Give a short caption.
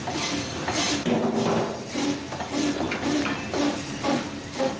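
Meat band saw cutting a frozen seer fish into steaks.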